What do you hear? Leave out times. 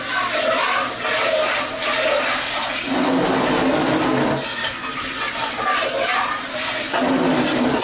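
Kitchen tap running into a sink while a pot and dishes are rinsed.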